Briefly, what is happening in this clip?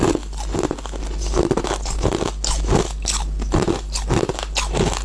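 Crunching ice: a block of frozen coloured ice being bitten and chewed, a dense run of irregular sharp crunches, over a low steady hum.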